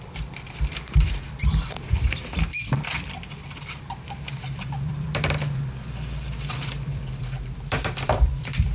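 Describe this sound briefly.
A small live rat scrabbling and moving over newspaper in a plastic tub, its feet scratching and rustling the paper in short bouts separated by quieter stretches.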